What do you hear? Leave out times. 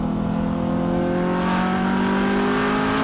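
Subaru STI's turbocharged flat-four, heard from inside the cabin, pulling hard through a gear.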